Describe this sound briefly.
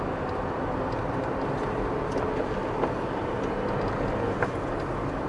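A car driving through city streets, with steady engine and tyre noise.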